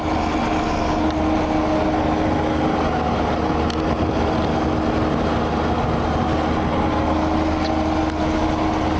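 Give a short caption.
Volkswagen 15.190 truck's turbocharged Cummins diesel running loud through a straight open exhaust as the truck drives under load.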